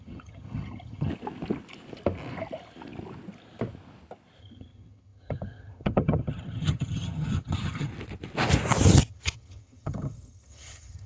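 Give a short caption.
Kayak paddling on a calm lake: soft paddle splashes and drips with small knocks.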